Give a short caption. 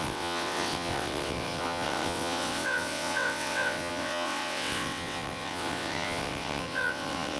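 Several 1/8-scale nitro off-road buggy engines running at high revs together, their pitch rising and falling as the cars brake and accelerate around the track.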